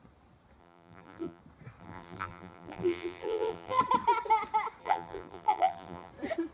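Black mouth cur whining and whimpering in a run of short, high, wavering cries that start about three seconds in.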